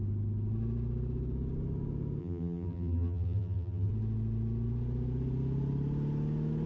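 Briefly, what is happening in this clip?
Straight-piped C6 Corvette V8 with longtube headers, running steadily at low revs.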